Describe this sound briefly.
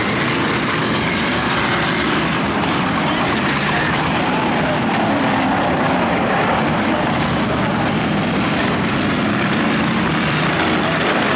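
Several V8 race cars running laps together on a short oval track: a steady, loud mass of engine noise whose pitch keeps rising and falling as cars accelerate and pass.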